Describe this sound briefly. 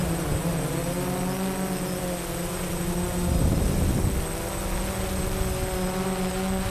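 DJI Phantom quadcopter's electric motors and propellers whining, heard from the camera mounted on the drone, the pitch wavering up and down as the throttle changes.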